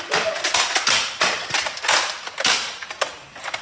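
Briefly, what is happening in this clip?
Toy foam-dart blasters being primed and fired: an irregular string of sharp plastic clacks and pops, about fifteen in all.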